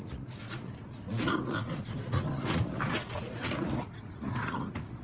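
American Staffordshire bully puppies growling as they play-fight: a long stretch of growling from about a second in, then a shorter burst near the end.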